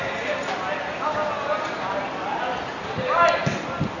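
Shouting voices of players and onlookers across the field. About three and a half seconds in, a single sharp thud of a boot kicking an Australian rules football.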